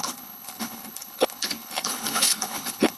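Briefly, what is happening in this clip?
Plastic clicks and light clatter from a GM PCM wiring-harness connector being handled and fitted together, its housing, cover and terminals knocking and snapping with scattered sharp clicks throughout.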